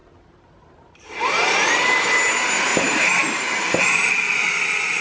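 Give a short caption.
Brushless cordless mini vacuum-blower starting up with a rising high-pitched whine over a rush of air.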